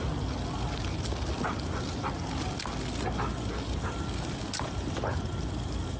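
Thin stream of water pattering steadily onto grass, with a few faint clicks.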